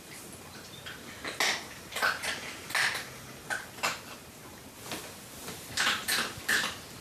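Large paper bag crinkling in short, irregular crackles as a cat and a small dog shift about inside it, the loudest a little before halfway.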